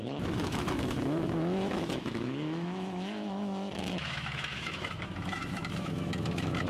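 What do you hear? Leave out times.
Rally car engines, among them Mitsubishi Lancer Evolutions, revving hard as the cars accelerate past on gravel, the pitch climbing and dropping with each gear change. Several short passes follow one another with abrupt cuts between them.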